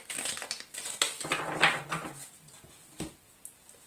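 A deck of tarot cards being shuffled by hand: a run of papery riffling and rustling that stops after about two and a half seconds, then a single soft tap a little later.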